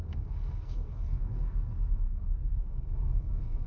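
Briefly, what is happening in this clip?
Cabin sound of a 2024 Volkswagen Tiguan 1.5 eTSI driving slowly.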